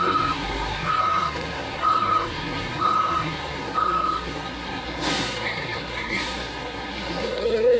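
Concrete mixer truck backing up, its reversing alarm beeping about once a second over the steady diesel engine rumble. The beeps stop about halfway through. Two short hisses follow, then a loud steady tone held for about the last three seconds.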